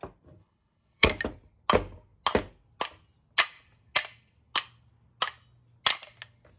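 Hammer blows: about a dozen sharp strikes at a steady pace of roughly one every half second, driving at a stuck part in the impact wrench's housing to knock it out.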